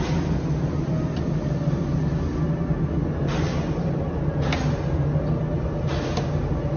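Steady low hum with a few short bursts of noise about three, four and a half and five and a half seconds in.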